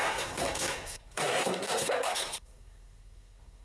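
Two loud bursts of knocking and rattling from a wooden door being opened, cut off suddenly about two and a half seconds in, leaving quiet room tone.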